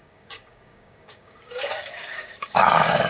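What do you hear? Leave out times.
A man drinking from a large jug, with a few faint swallow clicks.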